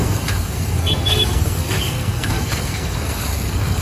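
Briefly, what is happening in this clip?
Steady low rumble of street traffic, with a few brief high-pitched tones. The metal spatula taps and scrapes now and then on the iron dosa griddle.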